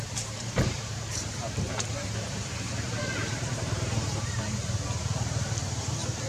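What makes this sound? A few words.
engine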